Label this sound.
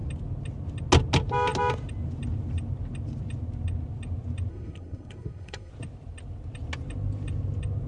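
car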